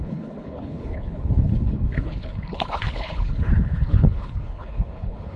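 Wind buffeting the microphone as a low rumble, with scattered knocks and brief splashy noises as a landing net is worked in the water to land a hooked black sea bream.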